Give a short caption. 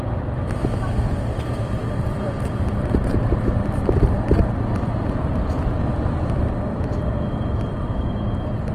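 City street ambience.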